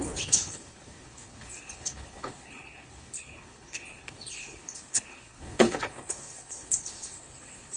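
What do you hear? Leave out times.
Small wild birds at a fruit feeder on a corrugated fibre-cement roof: scattered chirps and short calls.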